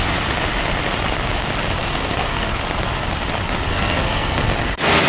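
Steady rushing hiss of heavy rain and water pouring down cliffs. Near the end it cuts off suddenly and switches to a louder, closer rush of torrential water.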